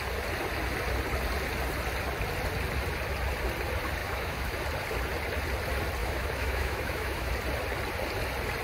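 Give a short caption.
Steady, low rush of a small creek flowing.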